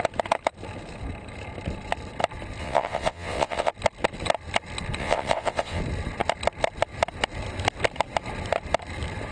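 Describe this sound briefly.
A bicycle rolling over pavement, heard through the action camera mounted on it: a constant, irregular rattle and clatter from road vibration over a haze of wind and tyre noise.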